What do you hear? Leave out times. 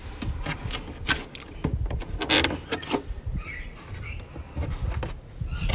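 Plastic catches on a car's rear-light bulb holder being worked by hand: scattered clicks and plastic rubbing over a low rumble.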